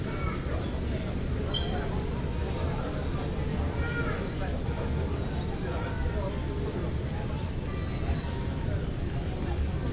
Athens International Airport - bag pick up hall
(binaural) travelers waiting for their bags and heading towards the exit at the aiport in Athens. (sony d50 +luhd PM-01)
Spata Artemida, Greece, 5 November, 14:35